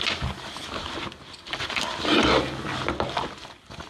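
Hands rummaging through gear in search of a flashlight: scattered clicks and knocks, with one louder rustling thump about two and a half seconds in.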